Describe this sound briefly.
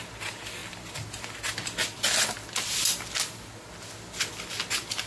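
Large tailor's shears snipping through brown kraft paper in a run of short cuts, with the paper crackling as it is handled.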